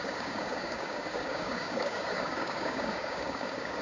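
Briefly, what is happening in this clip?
Steady rush of flowing river water from the Wuhle, carrying a lot of water.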